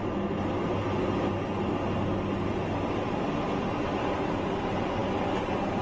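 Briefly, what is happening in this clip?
Light aircraft's engine droning steadily, heard inside the cockpit on the approach to an airstrip.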